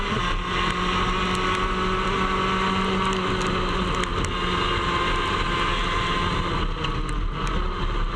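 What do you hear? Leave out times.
Shifter kart engines (125cc two-stroke singles) heard onboard in a large pack.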